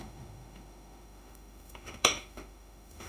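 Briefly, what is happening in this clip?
Metal knife and fork clinking and scraping against a ceramic plate while cutting food: scattered sharp clinks.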